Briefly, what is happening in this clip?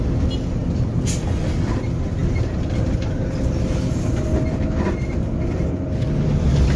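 Cab interior of a long-distance coach: the diesel engine runs steadily.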